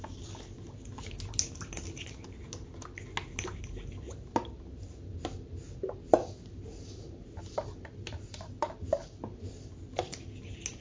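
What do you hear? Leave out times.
Hands handling paper cut-outs.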